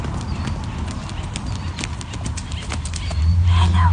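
Quick, irregular hoofbeats of a young Highland calf running over dirt and grass toward the microphone, over a low rumble that grows louder near the end.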